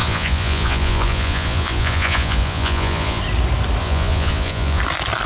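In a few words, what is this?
rustling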